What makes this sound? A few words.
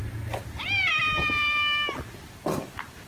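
cat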